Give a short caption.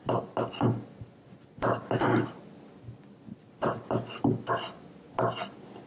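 Kitchen knife slicing and dicing roast chicken breast on a wooden cutting board: short runs of two or three sharp knocks of the blade on the wood, with brief pauses between them.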